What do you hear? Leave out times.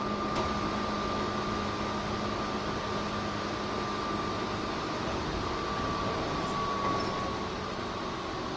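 Tobu 8000 series resistor-controlled electric train running, heard from inside the car.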